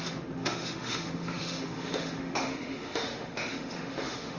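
A metal spoon stirring in a stainless steel saucepan of cooking chocolate syrup, clinking and scraping against the pot about twice a second.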